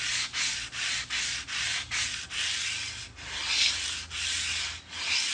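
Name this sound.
sandpaper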